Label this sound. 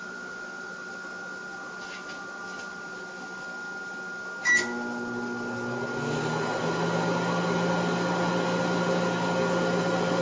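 microwave oven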